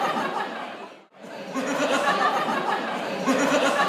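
Dinner guests talking and chuckling at a table, with the sound cutting out abruptly for a split second about a second in.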